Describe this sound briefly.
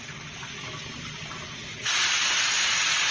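Dry ice sublimating in a sink of water, with a low steady hiss of bubbling and running water.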